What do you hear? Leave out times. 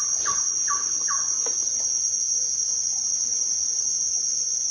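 Steady high-pitched drone of forest insects.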